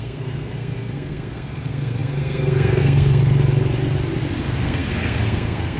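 Street traffic: a motor vehicle passes, growing louder to a peak about three seconds in and then fading, over a steady low engine hum.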